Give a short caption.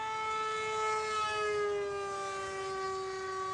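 Scratch-built RC model airplane's motor and propeller running in flight, a steady whine whose pitch changes with throttle.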